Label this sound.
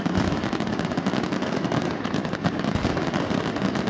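fireworks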